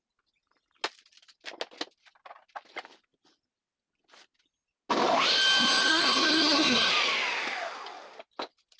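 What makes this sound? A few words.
table saw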